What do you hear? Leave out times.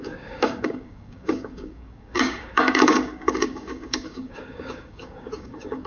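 A screwdriver works on a generator's terminal studs inside a steel terminal box while the coil leads and their lugs are handled. There are irregular metallic clicks, knocks and scrapes.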